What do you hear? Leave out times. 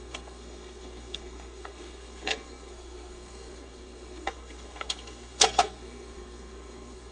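Scattered sharp clicks and knocks from hands working an Admiral suitcase record player's changer mechanism, about six in all.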